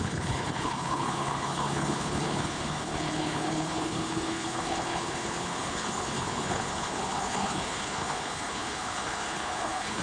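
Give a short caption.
A 2011 Subaru WRX's turbocharged flat-four engine under hard acceleration, climbing in pitch several times with drops between for gear changes and braking, over a steady rush of wind and road noise.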